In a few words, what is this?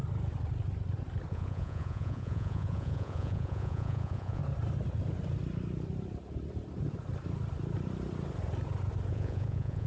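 scooter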